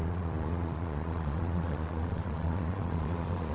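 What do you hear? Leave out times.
Steady outdoor noise of rain and road traffic: a low, even rumble with a light hiss above it and no sudden sounds.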